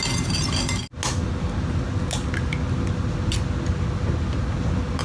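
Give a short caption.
A spoon stirring and clinking in a ceramic bowl.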